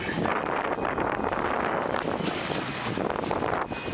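Wind buffeting the microphone on a boat at sea: a loud, steady rushing noise.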